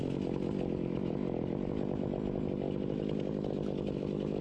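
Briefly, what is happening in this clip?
Stihl two-stroke chainsaw running steadily at low speed for most of the time.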